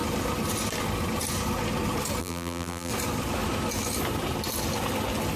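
Boat engine running steadily, with short splashes of water every second or so.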